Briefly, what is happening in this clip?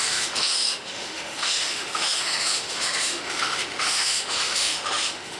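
Freight train's open coal wagons rolling past close by, a continuous dense metallic clatter and clicking from the wheels and running gear on the rails.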